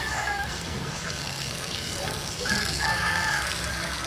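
A rooster crowing: one drawn-out crow trails off just after the start and another comes about two and a half seconds in.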